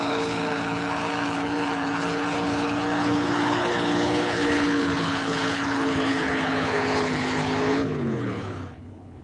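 Pickup truck engine held at high revs under heavy load as it pulls a weight-transfer sled: a loud, steady drone. About eight seconds in, the pitch slides down as the revs fall away, and the sound fades within a second.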